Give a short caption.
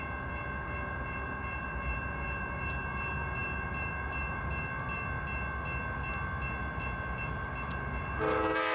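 Locomotive air horn sounding the grade-crossing signal, long, long, short, long, as a multi-note chord.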